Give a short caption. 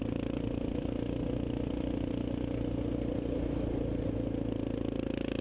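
Yamaha Raptor 250 quad's single-cylinder four-stroke engine running steadily under way.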